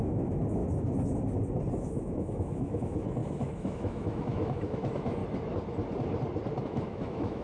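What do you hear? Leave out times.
Express passenger train passing close by at speed: a loud, steady rumble with the rapid clatter of coach wheels over the rail joints.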